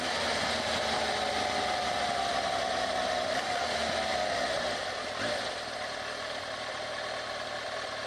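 Kawasaki ZRX's inline-four engine slowing down, its pitch falling as the motorcycle decelerates, then dropping to a steady low idle about five and a half seconds in.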